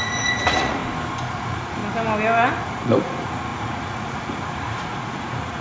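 Screen of a manual screen-printing press being lowered onto the platen: a short high squeak, then a clack before the first second is out. A brief voice about two seconds in and a single knock a second later, over a steady mechanical hum.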